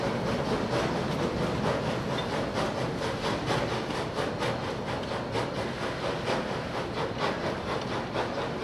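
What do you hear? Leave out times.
Narrow-gauge railroad cars and caboose rolling past, their wheels clicking steadily over the rail joints.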